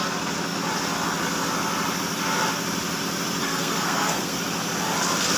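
Handheld electric plunge router running steadily, its bit cutting along the edge of a wooden rail.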